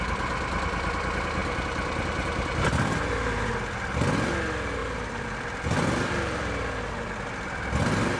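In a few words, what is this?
engine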